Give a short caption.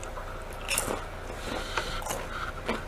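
Close-up eating of deep-fried battered food.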